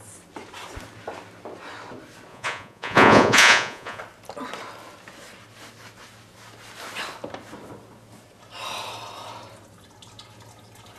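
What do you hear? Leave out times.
Scattered knocks and thuds in a small room.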